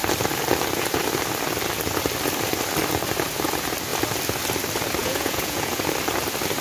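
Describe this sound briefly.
Heavy rain falling steadily.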